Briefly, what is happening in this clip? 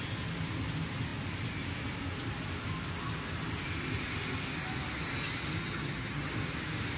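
Roller-blade fabric slitting machine running steadily, giving a continuous low mechanical hum with a hiss over it.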